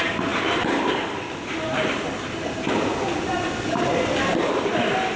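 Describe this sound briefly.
Tennis balls struck by rackets in a doubles rally.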